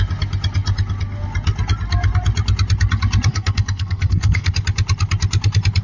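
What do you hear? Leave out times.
Kubota M5000 tractor's diesel engine running steadily under load as it drives a rotary puddler through a flooded rice paddy, with a fast even engine beat.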